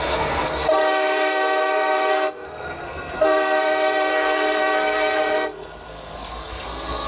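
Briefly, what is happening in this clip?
CSX SD60 diesel locomotives passing slowly, engines rumbling.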